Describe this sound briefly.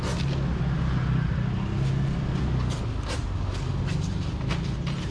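A steady low motor rumble, with many scattered clicks and knocks from handling goods at a seafood stall.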